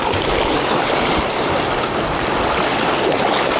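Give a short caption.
Sea water washing against shoreline rocks: a steady, even rush, with a few faint knocks.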